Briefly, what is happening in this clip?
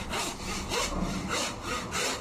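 Hand meat saw cutting lengthwise through a lamb's backbone in fast, even back-and-forth strokes.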